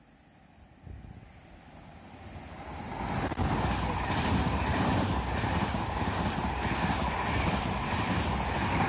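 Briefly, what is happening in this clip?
Trenitalia E464 electric locomotive hauling an Intercity train along the station platform.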